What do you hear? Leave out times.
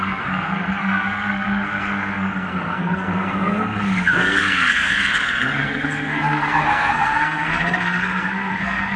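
Toyota Chaser JZX100's straight-six engine revving up and down while drifting, with the tyres squealing almost continuously as the car slides around in circles.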